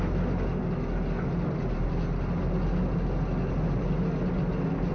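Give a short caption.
JCB 3DX backhoe loader's diesel engine running hard and rising and falling in speed while the loader works.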